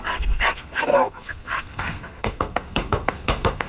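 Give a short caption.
Dog whimpering and giving short yips.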